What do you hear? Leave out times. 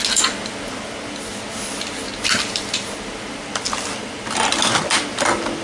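Small, scattered clicks and rustles of a cut-off component lead being bent into a wire shorting loop, in a few short clusters.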